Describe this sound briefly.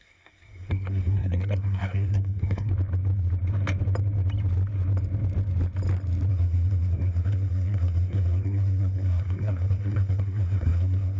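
Low, steady, loud rumble picked up by a seat-post-mounted GoPro Hero 2 as the bicycle rides along wet city streets: road vibration and wind on the camera.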